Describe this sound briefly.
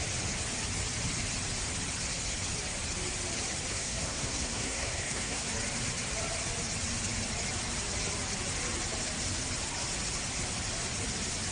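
Steady background hiss with faint, indistinct voices now and then.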